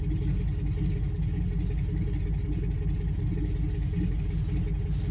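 A 2005 Chevy Tahoe's 5.3-litre V8 idling loudly with an uneven, rough note, heard from the cab, with nothing but the Y-pipe and catalytic converters for exhaust. The roughness is a misfire on bank one (cylinders 1, 3 and 7), which the mechanic traces to a faulty bank 1 sensor 1 oxygen sensor that makes the engine run rich.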